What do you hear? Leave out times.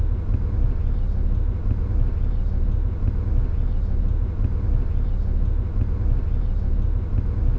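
Steady low rumble of a moving road vehicle's engine and tyres heard from inside the cabin, with a faint steady hum above it.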